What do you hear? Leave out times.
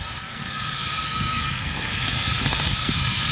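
Small twin-engine business jet's rear-mounted turbofans whining at taxi power.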